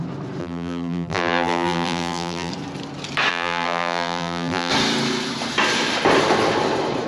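Temporary wire-mesh steel fence panels clanking and rattling as they are shoved and swung open, with four sharp metal bangs, each trailing off into rattle.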